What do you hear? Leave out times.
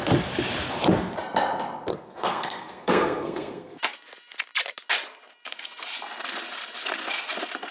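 A stiff pressed-paper template rustling and crinkling as it is handled and pressed against the car's sheet-metal nose, with a few sharp knocks.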